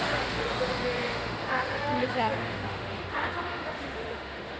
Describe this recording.
At the Plaza de la Encarnation in the evening. The souns atmospher of people sitting and talking on the stairs of the architecture. international city sounds - topographic field recordings and social ambiences